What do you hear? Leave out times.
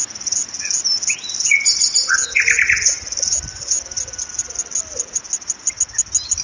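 Birds chirping and calling in short phrases, including a quick run of repeated notes, over a continuous high, rapidly pulsing insect buzz.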